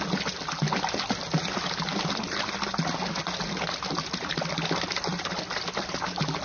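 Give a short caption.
A pond fountain's water jet pouring steadily into the pond's surface.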